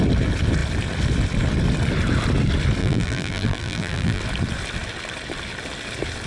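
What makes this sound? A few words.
water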